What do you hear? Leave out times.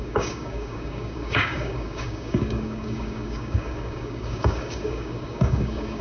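Kitchen knife slicing strawberries on a wooden cutting board.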